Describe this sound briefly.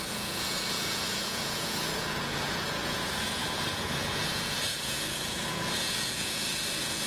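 Steady city traffic noise from a busy avenue, an even hiss with its most energy high up.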